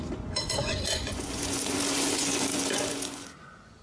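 A few sharp clicks of chopsticks against the dish, then a sizzling hiss with a faint steady hum underneath for about two seconds, cutting off suddenly.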